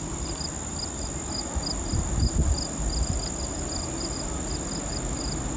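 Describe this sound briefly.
Summer insects calling.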